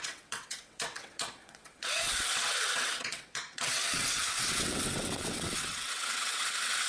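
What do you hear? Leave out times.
Cordless electric screwdriver running in several bursts as it backs out small screws from a plastic clock lid, with short sharp clicks in the gaps between runs.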